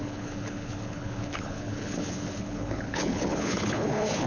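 Steady low hum inside a parked 2013 Buick Encore's cabin, with a thin steady tone that stops about three seconds in, followed by a few clicks and rustles from handling.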